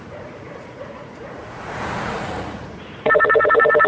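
A telephone ringing over a phone line, heard as a loud rapid warbling ring of about one second that starts near the end, as a 911 call connects. Before it there is a low hiss and a soft whooshing swell.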